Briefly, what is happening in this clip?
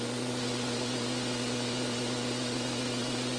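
Steady jet aircraft noise in flight: an even hiss with a low, steady hum beneath it.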